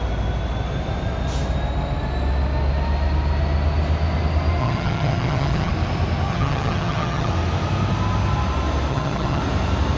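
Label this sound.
diesel locomotive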